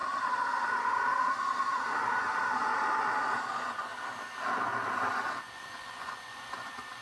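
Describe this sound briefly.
Electric heat gun blowing hot air into a pellet smoke tube to light the wood pellets: a steady rushing hiss.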